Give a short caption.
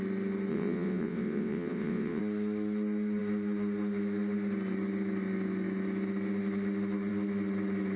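Quadcopter's stock DJI brushless motors and propellers buzzing at a steady pitch, heard from the camera on board with a rush of prop wash and wind.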